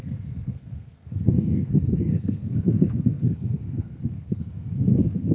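Wind buffeting a phone microphone outdoors, a gusty, irregular low rumble that eases briefly about a second in. Faint bird chirps sound above it.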